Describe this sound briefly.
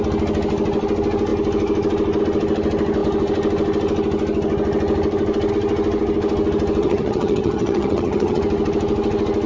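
Tianli 1115 single-cylinder diesel engine of a small wooden boat running steadily under way at cruising speed, a constant drone with no change in pace.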